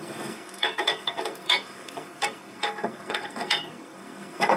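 Irregular small metal clicks and taps of nuts, bolts and washers being handled and fitted by hand on the aluminium clamp of a chainsaw log-milling attachment, with a louder knock near the end.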